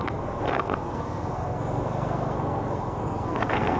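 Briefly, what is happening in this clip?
Motorcycle riding along a road: a steady low engine hum under wind rushing and buffeting on the microphone.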